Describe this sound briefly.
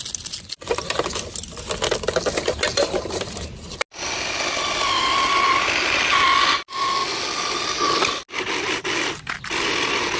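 Plastic toy truck parts being handled and scraped over sand, with rustling and a few sharp plastic clicks.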